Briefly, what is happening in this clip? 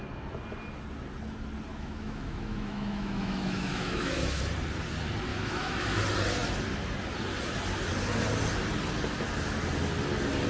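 Road traffic on a busy city street passing close by: cars and motorbikes running as a steady rumble.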